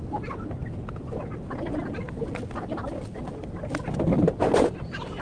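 Handling sounds as a plastic watering can is picked up and brought over a seed tray, with one sharp knock about four and a half seconds in. Birds call faintly in the background.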